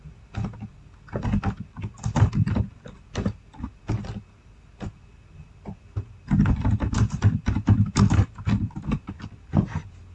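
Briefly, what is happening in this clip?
Typing on a computer keyboard.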